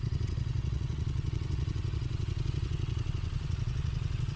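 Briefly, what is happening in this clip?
KTM adventure motorcycle engine idling, a steady unchanging low hum throughout.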